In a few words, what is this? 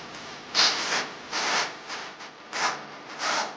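trowel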